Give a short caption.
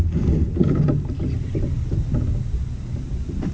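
Bumping, rubbing and clicking from a Hobie fishing kayak and its gear as the angler shifts his weight and works a bent rod.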